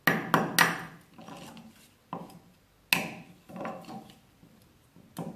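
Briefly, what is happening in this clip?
Mosaic hammer striking Venetian smalti glass on a steel hardie set in a wooden block, cutting it into small tesserae: sharp cracks in irregular groups.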